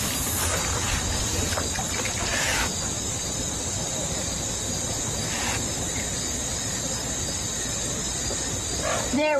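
Steady high-pitched chirring of insects, with a brief swish of a rod and line being cast right at the start and a person's voice near the end.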